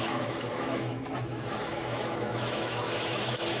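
A steady low hum, with a single sharp click near the end.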